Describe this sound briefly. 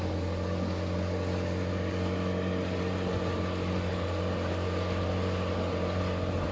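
Motorboat engine running steadily underway.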